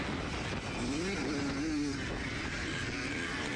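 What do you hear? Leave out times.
1982 Yamaha YZ100's two-stroke single-cylinder engine being raced, its pitch rising and falling continuously as the throttle is opened and shut through the course.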